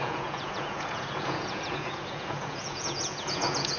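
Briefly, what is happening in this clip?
Canadian Pacific 136, a 4-4-0 steam locomotive, approaching in the distance: a faint steady rumble.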